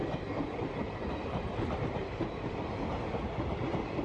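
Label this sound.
diesel train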